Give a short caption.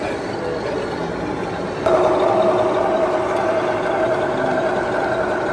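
Engine sounds from scale RC tanks, played by their sound modules, running steadily at idle.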